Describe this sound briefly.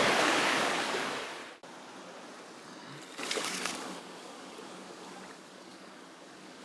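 Shallow stream water.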